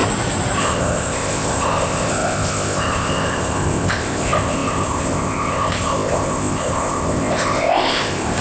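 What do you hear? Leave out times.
Steady outdoor ambience: a continuous high-pitched whine over a noisy drone, with a few faint clicks.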